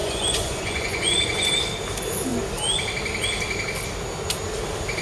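Bird chirps: short rising chirps and a quick trilled note that repeats about every two seconds, over a steady low rumble of platform background noise.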